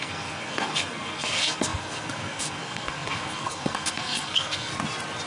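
Tennis rally on a hard court: sharp racket-on-ball hits about a half and one and a half seconds in, then a run of lighter taps from ball bounces and footsteps on the court.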